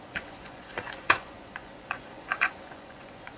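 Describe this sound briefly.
Scattered sharp clicks and taps of small parts being handled inside an opened plastic remote-controller shell, as an antenna cable's threaded connector is fitted into the housing.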